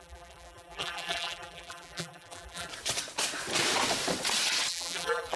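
Footsteps on a wooden floor and loose wood debris knocking and clattering as it is rummaged through. The knocks begin about a second in and come faster and louder toward the end.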